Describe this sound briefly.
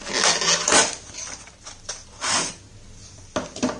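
Cardboard toy-car packaging being handled: the inner tray scraping and sliding out of the box.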